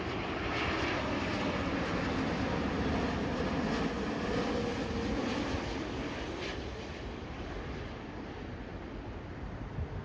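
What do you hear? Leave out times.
British Airways Boeing 787 airliner's Rolls-Royce Trent 1000 jet engines on final approach, passing low overhead.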